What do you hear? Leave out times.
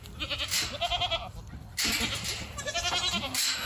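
Goats bleating.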